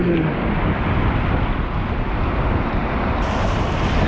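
Whitewater rapids rushing and splashing around an inflatable kayak, with wind buffeting the camera microphone.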